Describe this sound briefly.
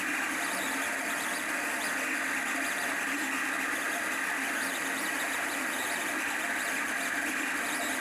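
Lulzbot TAZ 6 3D printer running while printing.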